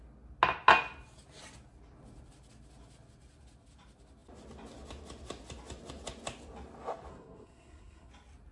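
Two sharp knocks a little after half a second in, then a plastic mesh sieve shaken and tapped over a plate for a few seconds: a quick run of light ticks and rustle as fine spice powder sifts through.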